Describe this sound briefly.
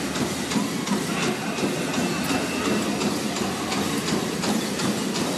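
Dense, loud din of a hall full of pow wow dancers in the grand entry: bells and jingles on their regalia jangle along with feet and voices, with a faint regular beat under it.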